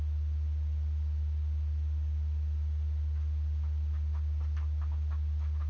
Sound effects > Animals
Cat-flap 5
Subject : A cat flap. it's in between two other doors/cat flaps the cats need to go though. Date YMD : 2025 September 04 In the early morning a bit after 3am. Location : Gergueil 21410 Bourgogne-Franche-Comté Côte-d'Or France. Hardware : DJI Mic 3 TX. Onboard recorder "Original" / raw mode. Weather : Processing : Trimmed and normalised in Audacity.
cat-flap, France